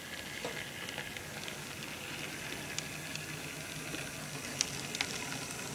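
Small brass model steam locomotive running along model railway track toward the microphone: a faint, steady whir and hiss that grows slightly louder, with a few sharp clicks of the wheels over rail joints in the last couple of seconds.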